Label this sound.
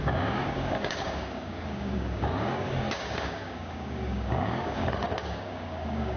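car exhaust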